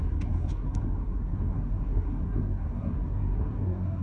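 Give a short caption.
Road and engine noise heard inside a moving car: a steady low rumble.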